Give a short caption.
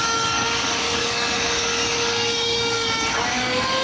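A steady machine drone.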